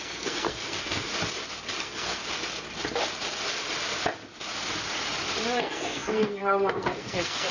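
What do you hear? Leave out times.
Crinkling and rustling of plastic wrap being pulled off a clear plastic punch bowl, with clatter from handling the plastic parts.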